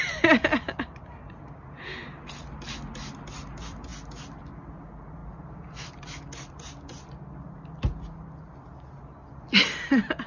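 Trigger spray bottle spritzing water onto hair in quick squirts, in two runs: a longer run a couple of seconds in and a shorter one around six seconds in. Dampening the hair is the usual step before winding rag curls.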